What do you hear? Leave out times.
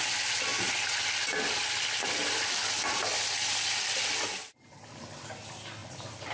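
Fish pieces sizzling as they fry in hot oil and masala in a metal pot, stirred with a slotted metal spoon that scrapes against the pot now and then.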